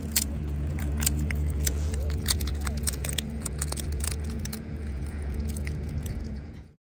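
Alpine marmots chewing peanuts, a run of sharp, crisp crunching clicks over a steady low hum. The sound cuts off suddenly near the end.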